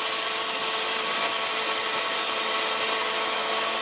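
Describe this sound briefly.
Band saw running and ripping a wooden plank fed through it by hand: a steady motor and blade whine under the hiss of the cut.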